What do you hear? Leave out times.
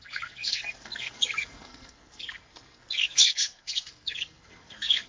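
Budgerigars chattering and warbling in courtship, a continuous run of rapid chirps and squawks.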